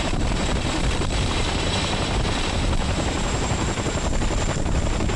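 Boeing CH-47 Chinook tandem-rotor helicopter hovering with a sling load. Its rotor noise runs steadily, with a constant high whine above it.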